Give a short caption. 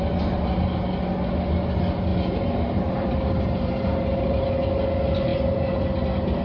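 Singapore MRT train running at speed on an elevated track, heard from inside the carriage: a steady rumble of wheels and running gear with a constant mid-pitched whine.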